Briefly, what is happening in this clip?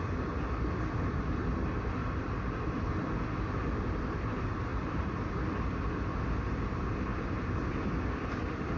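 Passenger train running along the track, heard from inside the carriage: a steady rumble of wheels on rails with a faint steady hum under it.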